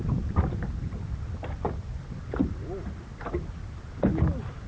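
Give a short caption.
Small waves slapping irregularly against the hull of a bass boat, many short splashy knocks.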